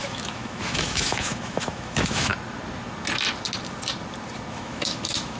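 Plastic LEGO bricks clicking as they are picked from a loose pile and pressed onto a round plate: scattered light clicks and small rattles, a few at a time.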